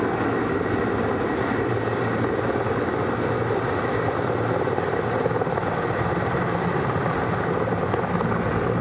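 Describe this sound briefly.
Sikorsky S-64 Skycrane firefighting helicopter hovering low, a loud steady rotor roar with a thin high turbine whine over it, while it refills its tank from a pond through its hanging snorkel hose.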